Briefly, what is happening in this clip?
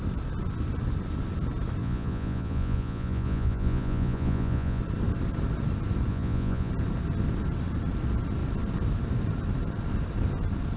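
Wind buffeting the microphone on a moving electric motorcycle, with a faint steady whine from its electric drive.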